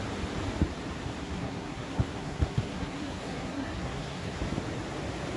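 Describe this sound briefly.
A mountain stream rushing over rocks and small cascades.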